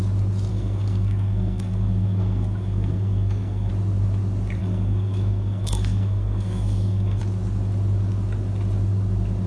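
Eating sounds of chewing and crunchy bites close to the microphone, with one sharper crunch about five and a half seconds in, over a steady low machine hum that is the loudest thing throughout.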